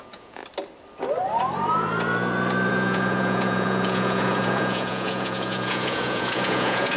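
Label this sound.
snow blower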